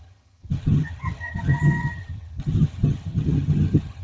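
A low, uneven, gusting rumble of wind on the microphone, with a distant rooster crowing faintly about a second in.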